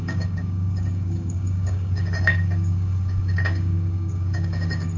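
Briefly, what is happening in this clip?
A squirrel rummaging among small cups on a patio table, knocking them against the tabletop: irregular light clinks and taps, each with a short ring.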